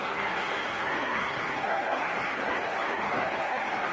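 Large audience applauding, a steady dense clapping with a few voices calling out over it.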